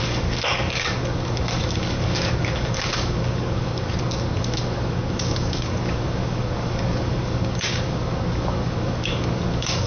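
Crisp leaves of a head of lettuce snapped and torn off the core by hand, a string of short sharp snaps at uneven intervals, the loudest near the end, over a faint steady low hum.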